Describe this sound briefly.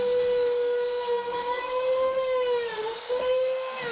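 Old Bosch handheld router with a steel grinding bit, running at speed with a high steady whine while grinding paint out of a sash window's parting bead groove.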